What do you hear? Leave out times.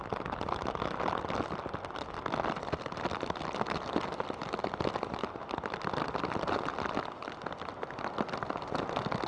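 Heavy rain pouring down steadily, with a dense patter of drops hitting close by.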